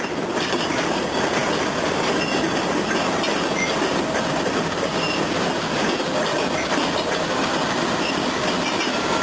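Freight train of open hopper cars rolling past close by, a steady loud noise of steel wheels on the rails, while CSX diesel locomotives come by on the adjacent track.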